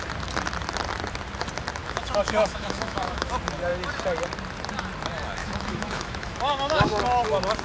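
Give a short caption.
Footballers' shouts and calls during play on an artificial-turf pitch, in short bursts, over a steady background hiss.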